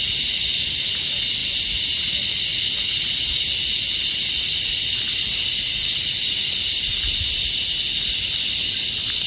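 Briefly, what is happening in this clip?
Dense insect chorus: a steady, high-pitched drone of many insects at several layered pitches, holding without a break.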